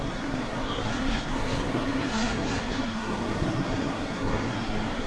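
Steady low mechanical hum under an even outdoor noise.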